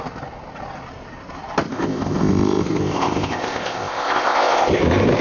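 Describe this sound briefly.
Skateboard wheels rolling on concrete ramps and bowl walls, with a few sharp clacks of the board popping or landing. The sound breaks off and changes abruptly several times.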